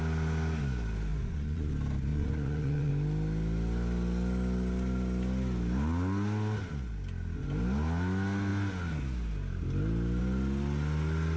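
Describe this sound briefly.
Arctic Cat Wildcat Trail 700 side-by-side's engine heard from inside the open cab, revving up and down as it is driven over sand: several rises and falls in pitch.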